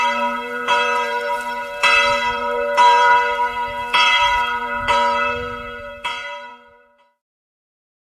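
Church bells ringing, struck about once a second with a long ring between strokes; the last stroke comes about six seconds in and its ring dies away. This is the ringing-in of the weekend holy day.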